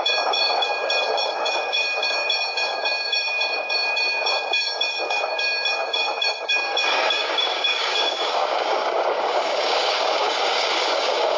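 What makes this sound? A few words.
level crossing bell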